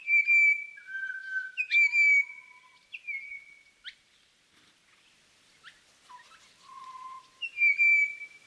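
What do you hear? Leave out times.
Songbird singing.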